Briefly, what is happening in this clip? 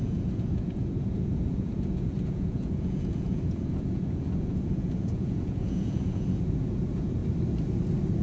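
Cabin sound of an Airbus A330-300 landing: a steady rumble of engines and airflow on short final.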